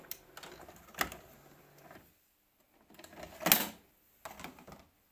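VHS video cassette recorder's mechanism running after a front-panel button press: whirring with clicks and a sharp clack about half a second in. Then the cassette comes out of the deck and is handled, the loudest noise coming near three and a half seconds in, followed by a few light clicks.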